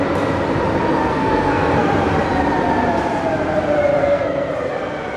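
Renfe Cercanías Civia electric multiple unit (class 464) pulling into the station platform, its motors giving a whine that falls in pitch as the train slows, over the rumble of the wheels on the rails. It is loudest about four seconds in as the cars pass close by.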